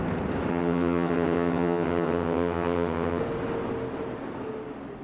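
Subway train of R42 cars and a converted R30 rail adhesion car running on elevated tracks: a steady rumble with a steady whine over it, fading away near the end.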